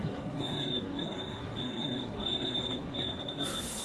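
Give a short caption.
An NJ Transit Alstom PL42AC diesel locomotive's engine hums as it goes by and fades while its Comet passenger coaches roll past, slowing into the station.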